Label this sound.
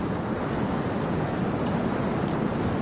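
surf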